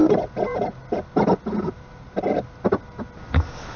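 Stepper motors of an OpenBuilds LEAD 1010 CNC gantry jogging toward its home position. A steady whine cuts off just after the start, then come a series of short chirping moves and clicks, and a dull thump near the end.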